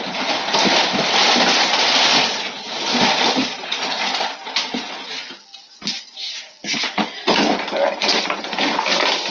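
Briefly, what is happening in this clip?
Clear plastic packaging crinkling and crackling as it is handled.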